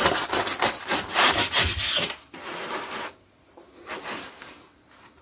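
A knife sawing through the crisp, baked yeast-dough crust and filling of a salmon koulibiac: a run of scratchy strokes for about three seconds, then fainter handling sounds as the cut halves are moved apart.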